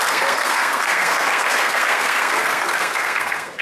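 Audience applauding; the clapping thins out and dies away near the end.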